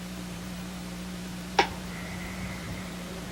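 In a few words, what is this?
hum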